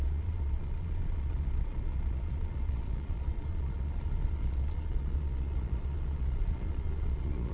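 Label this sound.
car engine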